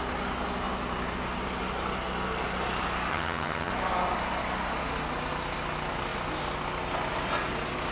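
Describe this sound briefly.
Steady low machinery hum with a constant hiss, unchanging throughout.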